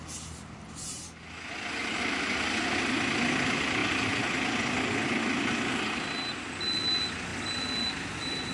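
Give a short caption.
Diesel engines of road-paving machinery and a truck running.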